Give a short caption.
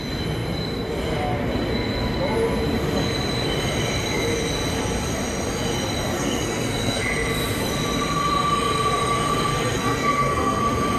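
Vintage Lo-V subway cars rolling slowly into the station. A steady rumble runs under several shrill, drawn-out steel wheel squeals that shift in pitch and come and go.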